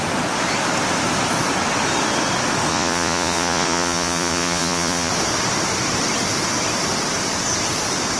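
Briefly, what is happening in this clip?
Steady rush of a fast-flowing river swirling past a rocky bank, with a constant high-pitched insect chorus above it.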